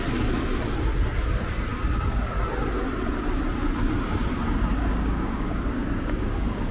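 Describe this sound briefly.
Street traffic: a steady low rumble.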